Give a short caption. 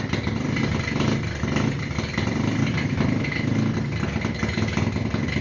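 Honda CB motorcycle with a GL100-based single-cylinder four-stroke engine being kick-started. A few kicks.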